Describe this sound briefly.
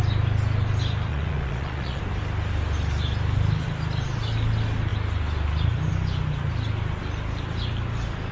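Outdoor city ambience dominated by a low, uneven rumble, with small birds chirping here and there. A few dull thumps stand out.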